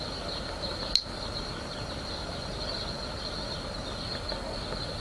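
A single sharp click about a second in as the main blade of a Victorinox Swiss Army soldier knife with alox scales snaps open against its backspring, over a faint steady high-pitched whine.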